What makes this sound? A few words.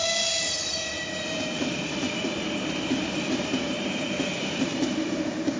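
freight train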